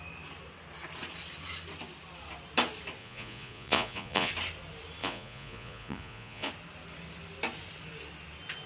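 Obbattu flatbread being laid on a hot pan, with a low steady hum and faint sizzling. From about three seconds in, a hand patting the plastic sheet pressed over it makes sharp taps and crinkles about once a second.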